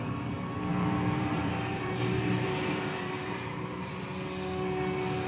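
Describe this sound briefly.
Layered electric guitar loop playing back from a Line 6 DL4 delay pedal through a guitar amp: a dense, sustained drone of many held notes that swells and eases gently.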